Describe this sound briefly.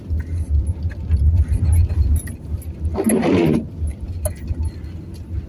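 Inside a car driving in the rain: a steady low rumble of engine and tyres on the wet road, with scattered light ticks.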